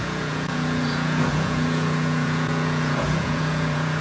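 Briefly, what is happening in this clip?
A pressure washer (water blaster) running, a steady machine hum with a hiss over it.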